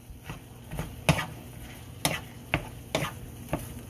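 Wooden spatula stirring and folding broccoli into shrimp in sauce in a frying pan: a series of short scrapes and knocks against the pan, about two a second, over a faint steady sizzle from the hot sauce.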